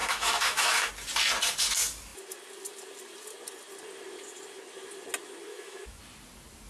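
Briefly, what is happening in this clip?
Small metal connecting rods being made by hand.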